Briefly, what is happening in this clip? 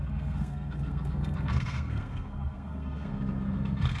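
Car engine running loudly, revved up several times so its pitch rises and falls.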